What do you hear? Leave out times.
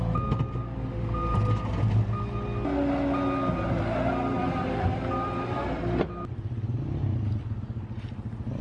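Caterpillar 289D compact track loader's diesel engine running steadily.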